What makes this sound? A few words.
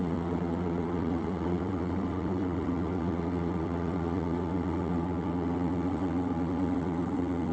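truck engine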